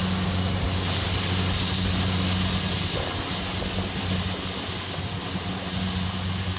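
Kubota rice combine harvester running steadily while cutting and threshing rice, a steady low engine hum over a broad mechanical rush. It grows a little quieter as the machine moves away.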